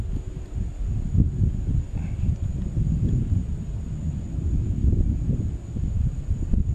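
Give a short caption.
Wind buffeting the microphone: a low, irregular rumble that swells and fades.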